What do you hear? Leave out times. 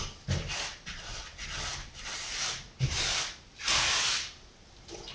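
A brush dabbing and smearing wet clay-and-sand mortar onto a coal stove's cracked surface, a series of irregular wet swishes and squelches.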